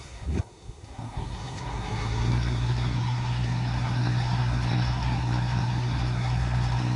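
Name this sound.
dump truck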